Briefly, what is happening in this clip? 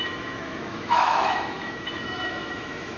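A person breathing hard, with a few sharp exhalations as he pulls barbell bent-over rows, over a steady background rumble.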